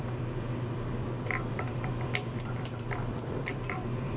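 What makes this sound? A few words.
machine parts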